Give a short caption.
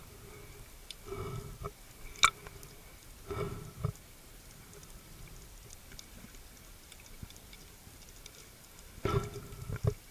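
Underwater sound from a spearfisher's camera: sharp clicks and knocks of speargun gear against rock and water.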